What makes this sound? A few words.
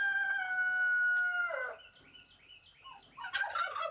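rooster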